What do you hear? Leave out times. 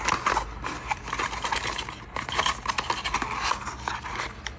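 Plastic shrink wrap crinkling and tearing as it is peeled off a small cardboard box, with many sharp crackles and clicks.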